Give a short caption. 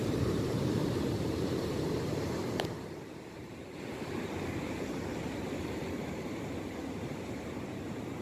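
Surf breaking and washing up a beach: a steady rushing of waves.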